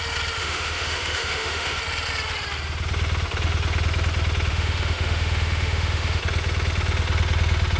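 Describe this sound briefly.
BMW boxer-twin adventure motorcycle engine idling steadily.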